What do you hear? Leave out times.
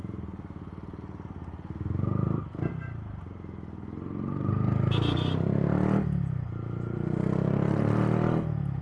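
Yamaha MT-15's single-cylinder engine heard from the rider's seat, revving up and easing off in several swells while riding.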